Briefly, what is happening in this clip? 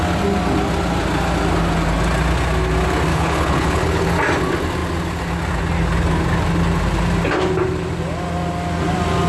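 Diesel engines of a Hitachi hydraulic excavator and a small dump truck running.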